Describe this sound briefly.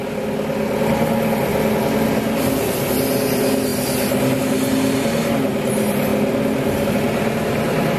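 Kato HD512 crawler excavator's diesel engine running steadily under working load, heard from the operator's seat as the boom and bucket dig and lift wet mud, its note shifting a little as the hydraulics are worked.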